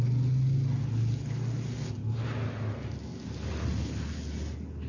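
Hands crushing and crumbling dry, dusty sand shapes: a grainy crunching rustle with short pauses, over a low steady rumble.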